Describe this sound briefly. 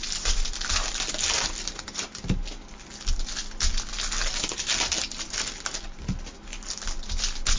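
Foil trading-card pack wrappers crinkling and rustling in repeated irregular bursts as they are handled, torn open and crumpled, with a few light clicks among them.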